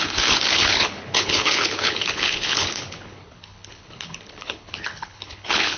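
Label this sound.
plastic bag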